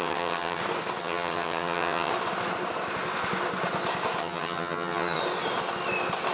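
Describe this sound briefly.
Small engine running steadily, belt-driving a Fisher & Paykel Smart Drive washing machine motor used as a generator, with an electric arc burning at its output.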